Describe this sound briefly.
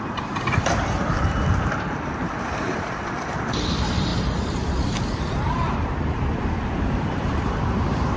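Road traffic on a city bridge: a steady rumble of passing cars and buses.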